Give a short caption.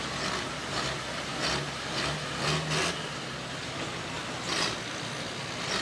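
John Deere pulling tractor's diesel engine running hard under load while dragging a weight-transfer sled, a low steady drone with sharp cracks now and then.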